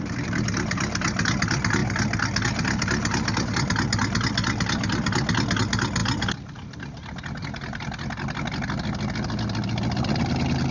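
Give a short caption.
1958 Century Resorter wooden runabout's inboard engine running under way: a rapid pulsing exhaust beat close up.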